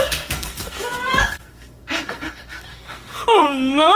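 A child's wordless high-pitched cries and breathing during rough play, with a few knocks in the first second or so. Near the end comes one loud drawn-out cry that dips and then rises in pitch.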